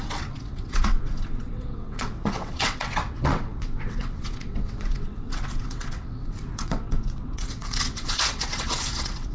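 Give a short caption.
Hands opening a 2016-17 Upper Deck Series 1 hockey Mega box.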